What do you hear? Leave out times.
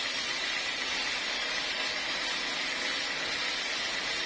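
Band sawmill blade cutting lengthwise through a teak log: a steady, continuous high-pitched saw whine and hiss.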